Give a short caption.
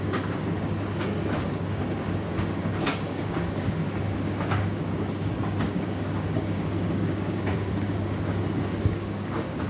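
Indesit tumble dryer running: a steady motor and drum hum under the rumble of tumbling laundry, with irregular light clicks and taps as items strike the turning drum.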